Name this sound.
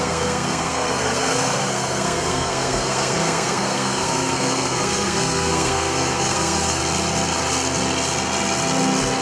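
combine engine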